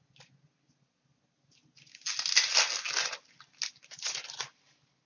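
A hockey card pack's wrapper being torn open: a crinkly tearing of about a second, starting about two seconds in, then a shorter second crinkle.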